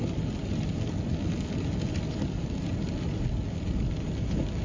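Steady rumble of a car driving on a wet road, heard from inside the cabin, with rain falling on the car.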